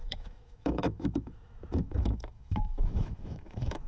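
Irregular short plastic clicks and knocks as a push-pin trim retainer is worked out of a van's lower dash trim panel by hand.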